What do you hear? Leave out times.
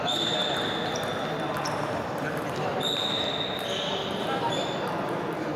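Table tennis ball clicking off bats and table in a rally, with background voices murmuring in a large, echoing sports hall.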